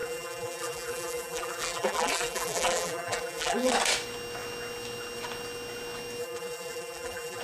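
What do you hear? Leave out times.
Scattered clicks and knocks of small plastic toys being handled on a wooden floor.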